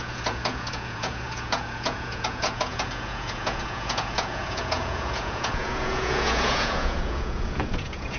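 Rotisserie chicken oven with its spits turning, giving irregular sharp ticking clicks, two or three a second, over a steady low hum. A passing vehicle swells up from about five seconds in and dies away after nine.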